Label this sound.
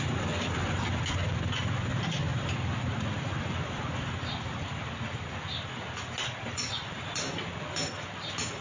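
tricycle, metal jig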